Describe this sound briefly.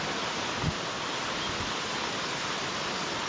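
Steady rush of river water running over a small weir and rapids, with faint bird chirps and a few soft knocks.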